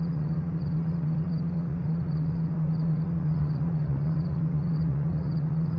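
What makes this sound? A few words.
hum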